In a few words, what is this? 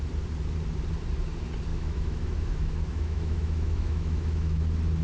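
boat motor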